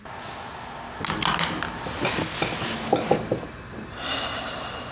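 Small handling sounds at a desk: a quick cluster of sharp clicks about half a second in, then a few lighter ticks and some rustling, like things being picked up and set down on a tabletop.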